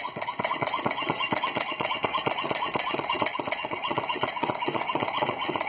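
Hand-squeezed brake bleeder vacuum pump worked in quick repeated strokes, clicking several times a second as it draws air out of a mason jar through a vacuum-sealer lid attachment to vacuum-seal it.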